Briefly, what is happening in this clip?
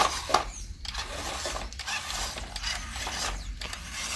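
Toy RC monster truck's small electric motor and gears whirring in short throttle bursts that start and stop many times, as it drives through wet mud.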